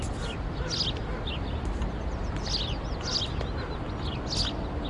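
Small birds chirping outdoors: short, falling chirps at irregular intervals over a steady low background rumble.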